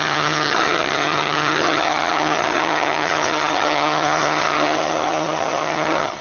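Hand-held immersion blender running steadily, blending a large stainless steel bowl of raw eggs; it cuts off near the end.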